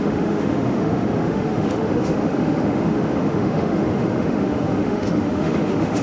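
Steady cabin noise of an airliner in flight, an even rumble, with a few faint clinks from the tableware.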